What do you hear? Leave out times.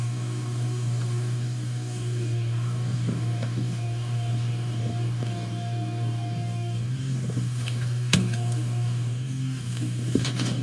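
L&T-Komatsu PC200 hydraulic excavator's diesel engine running steadily under load as it digs, swings and loads soil into a tipper truck.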